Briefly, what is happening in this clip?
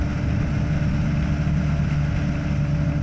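Ski boat's engine running steadily at towing speed, with wind and water rush.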